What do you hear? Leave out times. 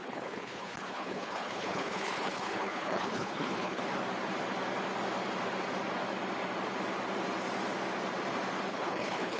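Former Tokyo Metro 6000-series electric commuter train rolling slowly across station trackwork toward the listener.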